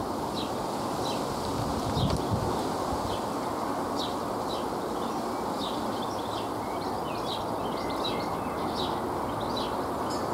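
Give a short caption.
A small bird chirping.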